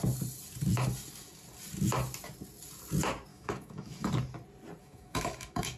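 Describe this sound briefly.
Knife chopping through raw pumpkin and knocking on a plastic cutting board.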